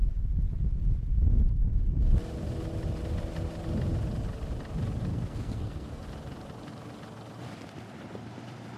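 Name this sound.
wind, outboard motor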